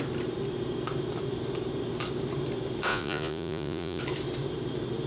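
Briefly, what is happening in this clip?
Pembroke Welsh Corgi gnawing a hard cheese chew.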